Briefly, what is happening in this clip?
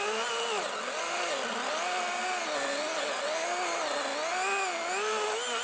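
Chainsaw cutting down a tree stump, starting from silence and running at full speed. Its pitch dips and recovers again and again as the chain bites into the wood.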